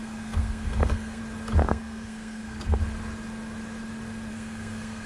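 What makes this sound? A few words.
hum and clicks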